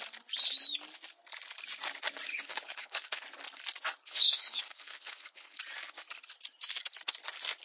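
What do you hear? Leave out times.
Plastic flex sheet pond liner crinkling and rustling as it is trodden down and smoothed by hand.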